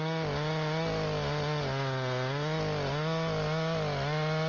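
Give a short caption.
Chainsaw cutting through a walnut log at full throttle, its engine pitch wavering under load.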